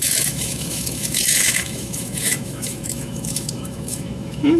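Tortilla chips being crushed by hand: a few crackly crunching bursts, the loudest about one and a half seconds in, with fainter crumbling after.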